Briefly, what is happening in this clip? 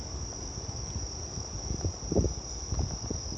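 Crickets chirring in one steady high-pitched trill, with soft close rustles and taps scattered through it.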